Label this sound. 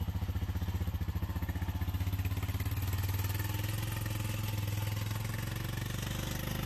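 ATV engine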